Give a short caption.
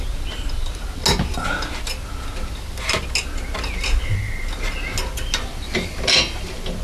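Scattered light clicks and ticks of hand tools and small metal parts handled at a lawnmower carburettor.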